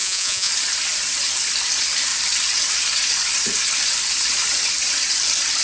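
Beef short ribs sizzling in a skillet on the stove: a steady, even hiss. There is one soft knock near the middle.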